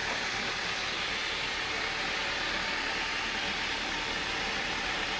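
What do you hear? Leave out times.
Band sawmill running, its blade cutting lengthwise through a large hardwood log.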